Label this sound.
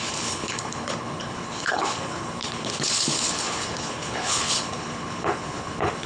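squeeze bottle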